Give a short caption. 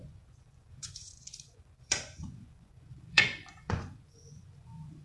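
Kitchen knife cutting and peeling ripe peaches by hand: soft, scattered cutting and scraping sounds.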